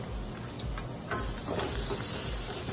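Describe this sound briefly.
Sliced peppers and onion sizzling in hot oil in a wok, with a metal ladle clicking and scraping against the wok as they are stir-fried.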